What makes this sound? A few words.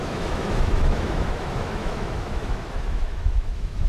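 sea waves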